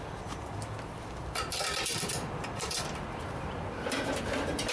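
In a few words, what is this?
metal bars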